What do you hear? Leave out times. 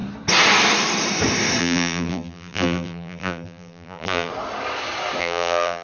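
Air-powered bead breaker of a Coats 1010 tire changer pushing on a truck tire's bead.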